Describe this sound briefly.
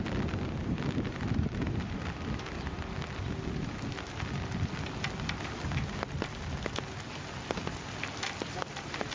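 Heavy rain of large drops falling on open water: a dense, steady hiss with the patter of single drops through it.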